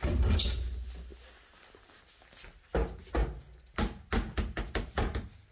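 A closet door thuds and rumbles open for about a second, then a hand raps on a wooden closet shelf, about ten quick knocks over two and a half seconds.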